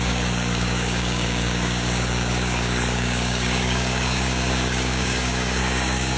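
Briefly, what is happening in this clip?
Diesel engines of two farm tractors, a Swaraj 855 FE and a John Deere, running at full throttle under heavy load as they pull against each other on a chain in a tug-of-war, a steady labouring drone.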